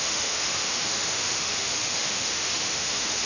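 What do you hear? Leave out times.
Steady loud rushing noise of a water treatment plant, even and unbroken, with no sudden sounds standing out.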